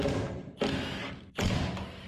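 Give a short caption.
Cordless impact wrench hammering in about ten short bursts as it backs out the bolts of an excavator hydraulic tank's cover plate one after another.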